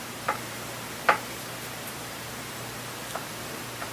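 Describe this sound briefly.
Sparse small clicks and ticks of hands handling and twisting the stripped wires of a power supply harness.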